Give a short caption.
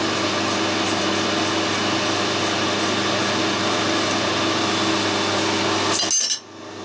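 Steady machine-shop hum with scattered sharp metal clinks and knocks as steel tools and a threaded fitting are handled at a lathe.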